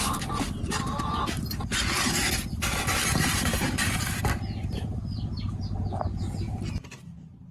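Dry flakes poured from a plastic scoop, rustling and pattering onto dry leaf mulch in a pot, with one sharp knock about three seconds in as a plastic tray is set down on the pot.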